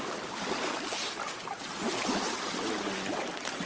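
River water lapping and trickling at the bank as a steady hiss, with a single sharp click near the end.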